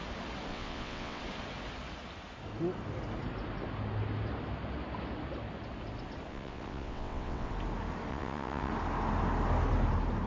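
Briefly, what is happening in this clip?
The upper Ruhr river rushing over stones in its shallow walled channel.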